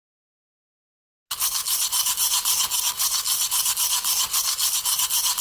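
Teeth being brushed: fast, even back-and-forth scrubbing of a toothbrush, about seven strokes a second, starting after a second and a half of silence.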